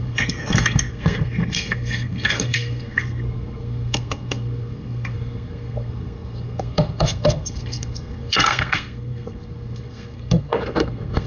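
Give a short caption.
Clinks and knocks of a blender jar, its lid and kitchen utensils being handled on a table, coming in several quick clusters over a faint steady low hum.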